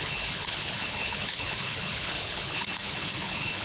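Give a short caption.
Steady outdoor background noise: an even hiss over a low rumble, with a few faint short clicks.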